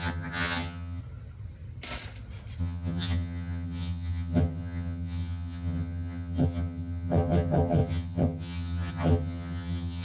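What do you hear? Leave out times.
Hand wrench and bolts clinking against the stock driveshaft's rear flange as the flange bolts are worked loose, in irregular metallic clicks and clinks.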